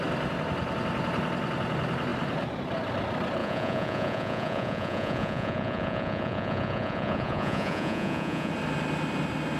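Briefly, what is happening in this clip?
An engine running steadily.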